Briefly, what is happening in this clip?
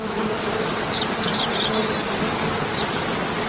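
Steady rushing of a waterfall cascading over rocks.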